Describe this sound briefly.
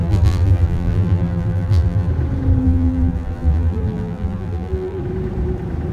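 A Scania K280UB Citywide LE bus's five-cylinder diesel engine, heard from inside the passenger cabin as the bus drives, with a whine that rises and falls in pitch as it changes speed.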